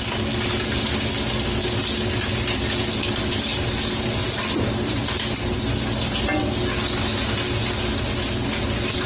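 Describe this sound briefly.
Greasy bacon frying in a skillet.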